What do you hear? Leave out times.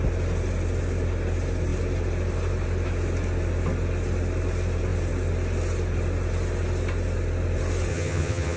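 High-pressure water jet hissing as it blasts the inside of a steel vacuum truck tank, over a steady low machine drone.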